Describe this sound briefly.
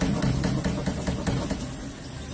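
Cold tap water running into a sink over canned black beans being rinsed in a strainer.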